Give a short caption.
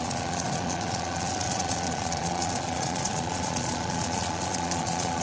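Flake ice machine running: a steady mechanical hum with a constant whining tone.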